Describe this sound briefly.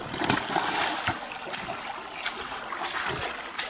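Irregular splashing and sloshing in a stream over the steady rush of running water, as of someone wading in.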